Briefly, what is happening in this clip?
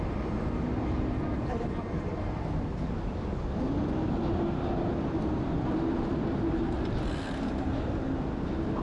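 City street traffic at an intersection, a steady rumble of vehicles.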